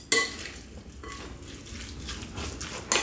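A metal spoon stirring a chicken marinade in a glass bowl: soft scraping and squelching, with a couple of clinks against the glass near the start and another about two and a half seconds in. It cuts off suddenly just before the end.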